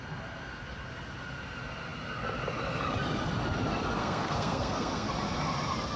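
Low-floor electric tram passing close by: a rumble of wheels on the rails that grows to its loudest as it goes past, with an electric whine that falls slightly in pitch.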